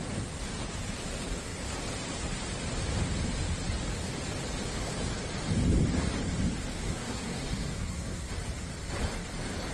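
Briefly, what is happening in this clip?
Heavy rain pouring in a steady loud rush, with strong wind gusting over the microphone.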